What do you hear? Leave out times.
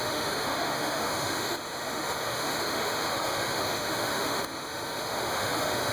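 Kubota BX24 compact tractor's diesel engine running under load, driving a front-mounted PTO snow thrower whose whirring blower is throwing snow, with a steady rushing hiss over the engine.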